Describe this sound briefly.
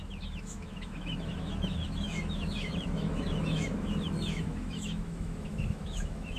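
A pen of young chickens peeping and chirping constantly, many short high calls overlapping.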